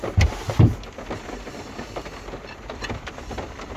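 Dishes being handled while drying up: two knocks of a plate near the start, then quieter rubbing and small clicks as the plate is wiped with a tea towel.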